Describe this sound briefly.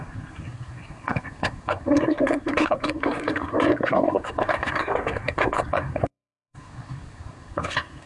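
A metal spoon clinking and scraping against a stainless steel bowl while stirring a wet larb dressing, with many sharp clinks close together.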